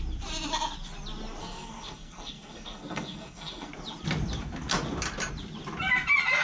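Goats bleating in a slatted wooden pen: a short call about half a second in and a longer, louder one near the end. Scattered knocks and creaks of footsteps on the wooden ramp and slats run between the calls.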